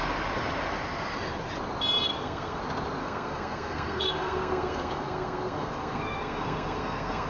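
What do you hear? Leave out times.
Truck driving through town traffic, heard from inside the cab: a steady engine and road drone.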